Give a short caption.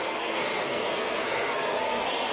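Twin Eurojet EJ200 turbofan engines of a Eurofighter Typhoon running.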